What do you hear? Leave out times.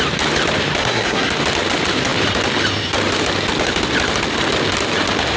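Fireworks display.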